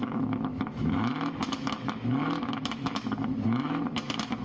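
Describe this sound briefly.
A sports car engine revving up and down as it accelerates.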